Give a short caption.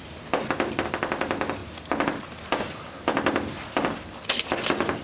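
Chalk tapping rapidly on a blackboard, dotting out the lines of a grid of boxes.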